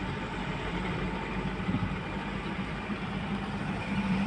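A truck's engine running with a steady low drone, heard from inside the cab while the truck drives, mixed with road noise.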